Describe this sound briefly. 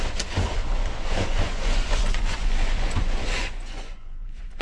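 Jacket fabric rustling and crinkling as it is handled close up, over a steady low hum.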